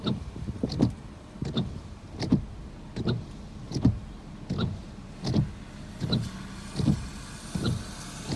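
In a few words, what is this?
windshield wiper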